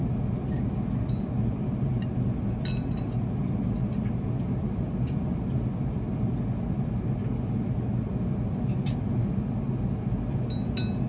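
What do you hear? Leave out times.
Steady low rumble of an Airbus A380's cabin in flight, with a knife and fork clinking against a china plate now and then.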